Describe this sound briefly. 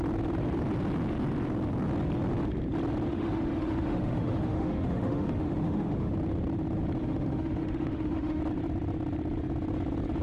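Honda NC700's 670 cc parallel-twin engine running steadily as the motorcycle climbs a gravel track, with rattling over the loose stones.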